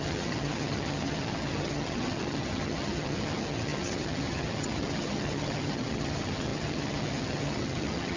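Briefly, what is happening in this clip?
Steady, even rushing noise, with a few faint short clicks over it.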